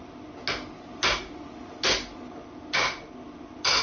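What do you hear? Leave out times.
Hammer blows on metal, driving a main bearing onto a BSA B25 Starfire crankshaft as a drive fit. A few light ringing clinks come first.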